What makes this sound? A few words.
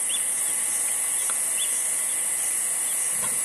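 bird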